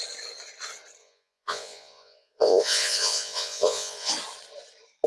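A metal ladle stirring onions and green chillies frying in oil in a large aluminium kadai: hissing scrapes broken by several sharp knocks of the ladle against the pan.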